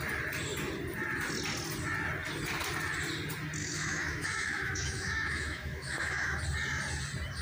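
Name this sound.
bird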